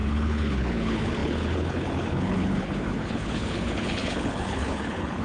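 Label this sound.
car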